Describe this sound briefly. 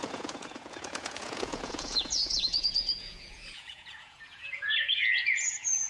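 Small songbirds chirping and calling in quick, varied short notes, with a faint, evenly repeated note underneath.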